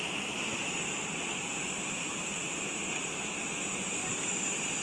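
Jet aircraft engine noise: a steady, even rush with a high-pitched edge.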